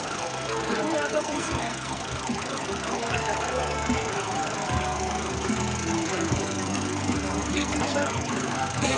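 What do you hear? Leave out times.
Emergency-vehicle siren sounding a fast yelp.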